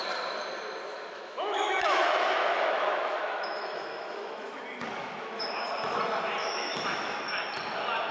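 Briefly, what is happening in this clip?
Basketball being dribbled and bouncing on an indoor court during a game, with players' shouts and calls echoing around a large gymnasium.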